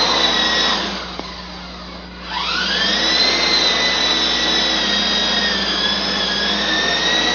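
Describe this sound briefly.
Small coaxial RC helicopter's electric motors and rotors whining steadily in flight, the pitch wavering up and down as the throttle and sticks are worked.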